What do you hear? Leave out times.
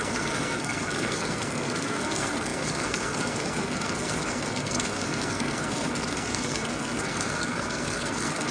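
Steady rushing of water and engine drone from a boat underway at speed, with a faint steady whine on top.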